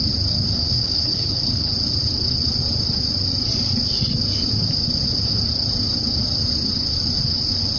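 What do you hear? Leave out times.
Insects keeping up a steady, high-pitched chorus of unbroken trilling.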